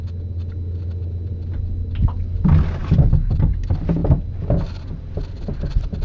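Boat engine idling with a steady low hum, under irregular knocks and splashes of water against the hull and a brief rushing noise about three seconds in.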